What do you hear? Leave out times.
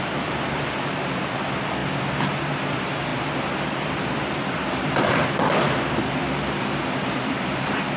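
Fighting sticks clacking together during sparring, in short flurries of sharp strikes.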